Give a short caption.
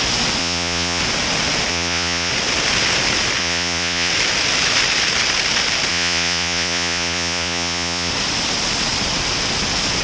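Steady, loud rush of airflow over an action camera mounted outside a Cessna 172 Skyhawk in flight, with no clear engine note standing out of it.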